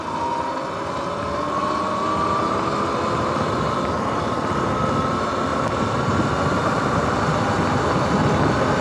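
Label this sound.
electric dirt bike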